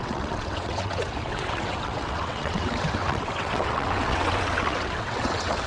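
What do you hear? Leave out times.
Water lapping and trickling close at hand, a dense crackly wash of small splashes, over a steady low rumble.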